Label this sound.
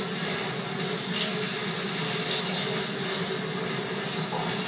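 insects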